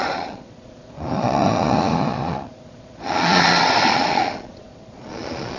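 A woman breathing slowly and audibly through the microphone, deep paced yoga breaths of about a second each with short pauses between, four in all, the last one softer.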